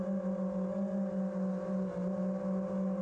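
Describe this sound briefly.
FPV quadcopter's motors and propellers whining steadily in flight, the pitch dipping and swelling slightly as the throttle changes.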